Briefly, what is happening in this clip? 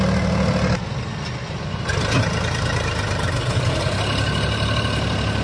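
Powertrac Euro 50 tractor's diesel engine running hard under load as it hauls a loaded trolley through deep sand.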